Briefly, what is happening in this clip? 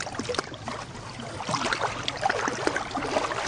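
Gentle lake waves lapping and splashing against shoreline rocks.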